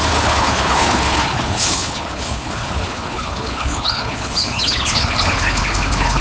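Concrete mixer trucks' diesel engines running as a mixer drives past, with a short burst of air-brake hiss about one and a half seconds in.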